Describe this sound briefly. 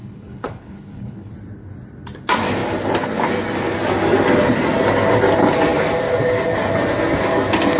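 Electric roller shutter door motor running while the shutter's steel slats rattle as it rolls.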